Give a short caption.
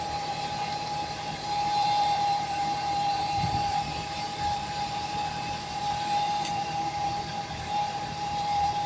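Steady aircraft cockpit noise: a continuous hum and hiss with a steady high whine throughout.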